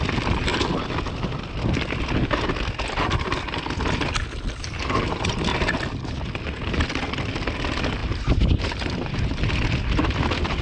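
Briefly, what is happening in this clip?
Trek mountain bike riding down a muddy, stony singletrack: a continuous rumble and clatter of tyres and frame over loose gravel and rough ground, with wind buffeting the camera's microphone.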